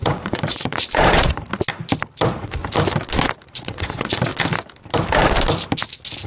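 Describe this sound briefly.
Ambient beat track built on campfire crackling: dense crackles and pops.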